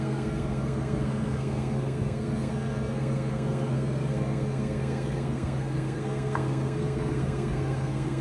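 Steady low machine hum with a constant hiss behind it, and a faint short tick about six and a half seconds in.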